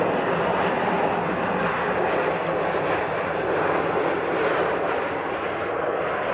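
Rolls-Royce Trent 1000 turbofans of a Boeing 787 Dreamliner running at taxi power: a steady, even rushing jet noise with no change in pitch.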